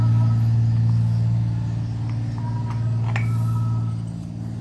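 A steady low mechanical hum from a background machine, easing off slightly near the end. Over it are a few light clicks and taps as a two-stroke brush cutter's flywheel magneto is handled and turned against its ignition coil.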